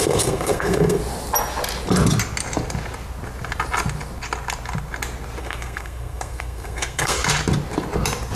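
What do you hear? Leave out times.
Small clicks, taps and rattles of metal bolts, washers and nuts being hand-fitted loosely through a plastic kayak mounting plate and a metal adapter.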